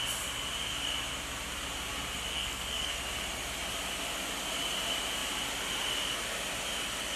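Steady mechanical rumbling noise with a faint high hiss, unchanging throughout.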